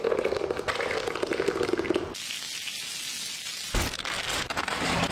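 Wet crackling and spattering of thick batter pouring into a cloth-lined container, then a high, thin hiss. About three and a half seconds in comes a sudden crack followed by rustling as an ear of corn is gripped and snapped from its stalk.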